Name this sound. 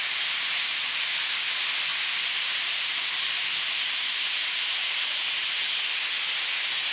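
model train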